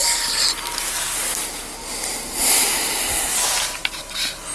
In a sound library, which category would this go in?
Sound effects > Objects / House appliances